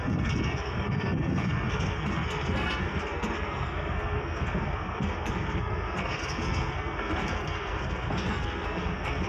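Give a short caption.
Pakistan Railways passenger coaches rolling past close by at steady speed: a continuous running noise of wheels on rail, with light clicks of the wheels over the track.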